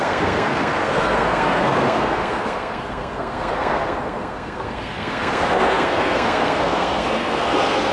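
Small sea waves washing onto a sandy beach, the wash swelling and fading every couple of seconds.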